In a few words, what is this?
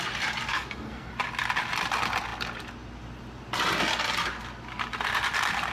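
ice cubes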